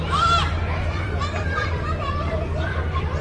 Le Pecq, France - School
Children are playing at school. At the backyard, the big drones of three industrial boats passing by on the Seine river.